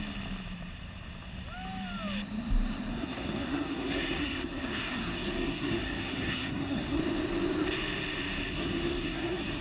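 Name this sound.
wind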